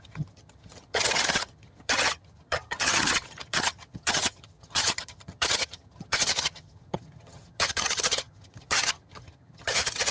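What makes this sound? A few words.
engine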